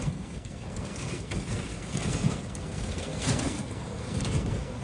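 Rickshaw rattling and clicking while being ridden along a road, over a steady low rumble.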